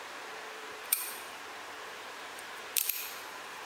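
Small sharp metallic snaps as a thin spot-welded metal strip is peeled off its test piece, the weld spots breaking: one snap about a second in and a quick double snap about three seconds in. A loud clatter begins right at the end as the test piece drops.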